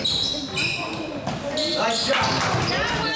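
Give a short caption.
Basketball game in a hardwood-floored gym: a ball bouncing on the court amid players' and spectators' shouts and voices.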